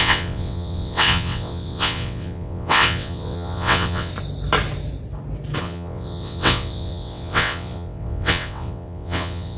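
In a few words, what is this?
hoe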